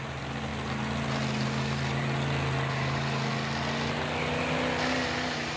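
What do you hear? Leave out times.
Built V8 engine of a Dodge Ram mega mud truck being revved over and over.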